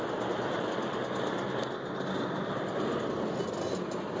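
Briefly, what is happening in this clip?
A group of motor scooters running as they pull away and ride past, their small engines revving up and falling back.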